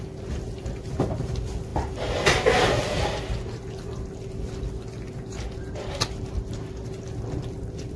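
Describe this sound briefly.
Golden retriever puppies eating mushy food from stainless steel saucer pans.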